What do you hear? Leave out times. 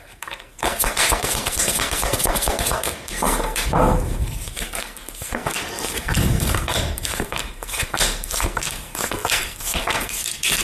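Tarot cards handled and dealt by hand onto a desk: a long run of quick soft card flicks and taps.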